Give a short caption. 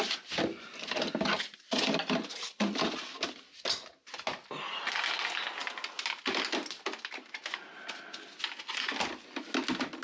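A person talking, with repeated knocks and clunks from things being moved in and around the open cabinet under a kitchen sink.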